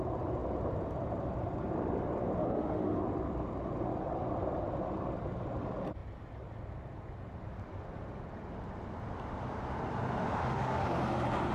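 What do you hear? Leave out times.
Firefighting aircraft working overhead. First comes the steady drone of a Sikorsky S-64 Skycrane heavy-lift helicopter's turbines and rotor.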